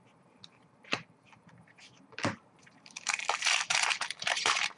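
A trading-card pack's foil wrapper crinkling and crackling as it is torn open by hand, starting about three seconds in, after two single light clicks.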